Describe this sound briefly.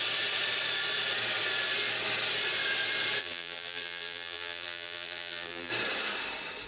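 Bandsaw running and cutting a curve through a thick red cedar board: a steady motor hum under the hiss of the blade in the wood.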